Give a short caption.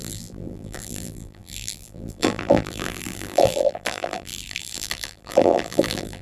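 Small objects handled on a workbench: a few separate knocks and clatters.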